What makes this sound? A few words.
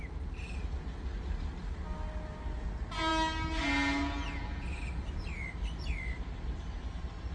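train horn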